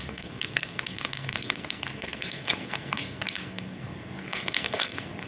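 Plastic wrapper of a Cadbury Perk chocolate bar crinkling as it is handled and turned over in the fingers: a quick run of sharp crackles that thins out near the end.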